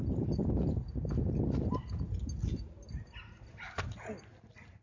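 Dogs playing rough, growling and yipping as they chase each other. The growling is loudest in the first three seconds, with a short yelp about four seconds in.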